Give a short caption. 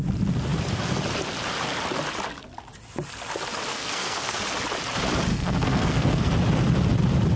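Water sprayed as a fine mist from a handheld sprayer straight onto a microphone's grille, giving a steady rushing hiss with a deep buffeting rumble where the spray strikes the mic.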